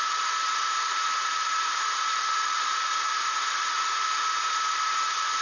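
Atomstack X20 Pro diode laser engraver running: a steady whine with a hiss from its fans and air assist, unchanging throughout, while it etches stainless steel.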